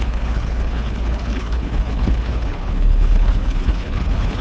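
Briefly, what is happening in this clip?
Heavy rain falling on a moving car.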